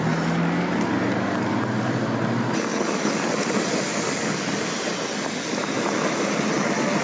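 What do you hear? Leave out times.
Steady rush of wind and road noise on the microphone of a bike being ridden along a road, starting abruptly early in the clip.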